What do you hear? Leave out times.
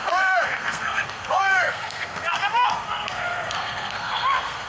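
Distant shouted calls from rugby players.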